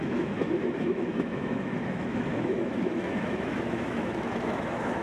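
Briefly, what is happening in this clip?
A Class 37-hauled Network Rail test train passing slowly, its coaches rumbling and wheels clicking over the rail joints.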